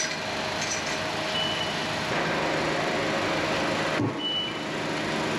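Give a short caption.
Shop compressed air hissing steadily into a refillable solvent sprayer can as it is pressurised, with a couple of brief knocks.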